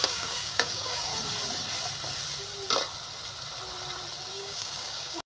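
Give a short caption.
Onion, garlic and spice paste (masala) sizzling as it fries in a brass kadhai, stirred with a steel ladle. The ladle knocks and scrapes against the pan in sharp clicks.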